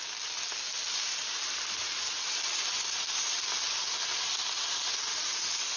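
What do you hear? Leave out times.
Eggplant pieces and soy sauce sizzling in a hot nonstick frying pan as they are stirred with a silicone spatula.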